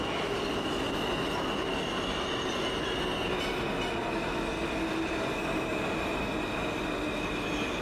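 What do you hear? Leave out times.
New York City subway Alstom R160 train running through the station: steady rail noise with a high whine that steps up or down in pitch a few times.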